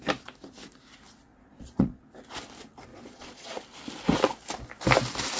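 Japanese Pokémon trading cards being handled: a stack flicked through card by card, with soft scattered clicks and rustles, and a louder rustle of cards near the end.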